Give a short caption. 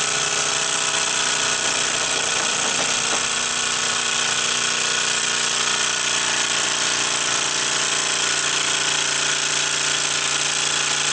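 Mamod SP6 single-cylinder toy steam engine running flat out, a steady, fast mechanical chatter from its piston and flywheel that sounds quite manic.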